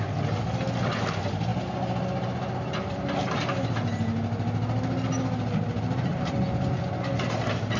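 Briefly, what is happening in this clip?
Kobelco SK200 hydraulic excavator working, its diesel engine running steadily with the note dipping and rising now and then. Many short knocks and scrapes sound over it as the steel bucket works broken concrete rubble.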